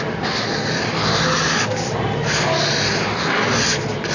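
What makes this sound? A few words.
pen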